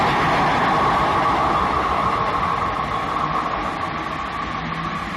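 Coaches of a passing express passenger train running by on the track, a steady rush of wheel and rail noise. It fades gradually as the tail of the train pulls away.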